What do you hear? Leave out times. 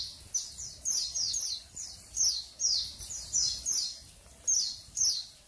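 Female white-eye (pleci) calling.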